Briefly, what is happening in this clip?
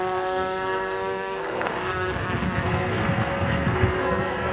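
850 Promocional class race car engines at full throttle, rising in pitch through long pulls.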